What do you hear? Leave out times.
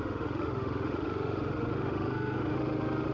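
Motorcycle engine running under way.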